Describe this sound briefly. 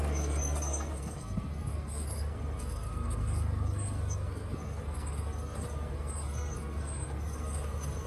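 Komatsu D41E crawler bulldozer's diesel engine running steadily under load with a deep drone as its blade pushes gravel.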